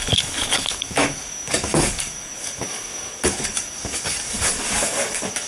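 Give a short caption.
Canvas prints on wooden stretcher frames being handled and moved.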